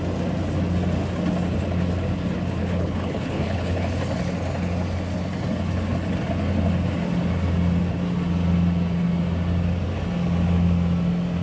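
Rice combine harvester's diesel engine running steadily: a loud low drone with a broad mechanical rush over it.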